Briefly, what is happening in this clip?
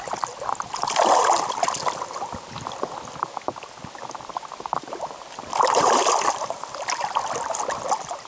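River water sloshing and splashing around hands holding an Atlantic salmon in the current for release.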